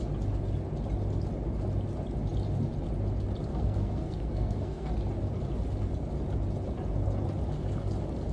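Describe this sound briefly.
Front-loading washing machine tumbling a load of laundry in the wash: water sloshing and splashing in the drum over a steady low hum.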